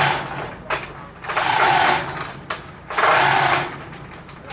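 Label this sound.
rice mill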